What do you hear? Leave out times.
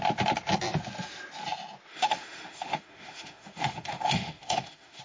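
Hand tools and plastic trim working on a car's steering column as screws are undone and parts handled: irregular clicking and scraping throughout.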